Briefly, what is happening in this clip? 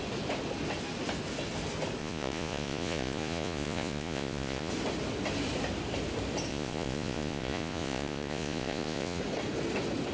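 Freight train boxcars rolling past at close range, a steady rumble with the clatter of wheels over the rails.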